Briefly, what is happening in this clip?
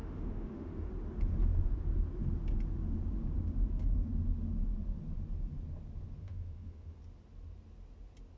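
Low road and engine rumble heard inside the cabin of a 2021 Audi A4 Avant while driving. It is steady.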